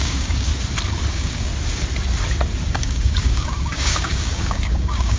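Tall grass rustling and small scratchy clicks as hands search through the grass and mud, with a brief louder rustle about three and a half seconds in and a low steady rumble underneath.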